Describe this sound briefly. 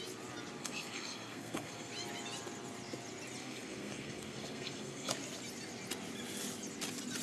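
A long metal digging bar stabbing into hard, dry soil, heard as scattered faint knocks and clicks.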